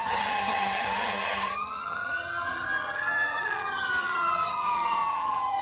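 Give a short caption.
Many fire engines sounding their sirens at once: overlapping wails and fast yelps rising and falling in pitch.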